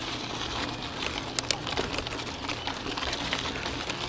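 Mountain bike rolling over packed dirt: steady tyre noise with scattered clicks and rattles from the bike, and wind buffeting the microphone.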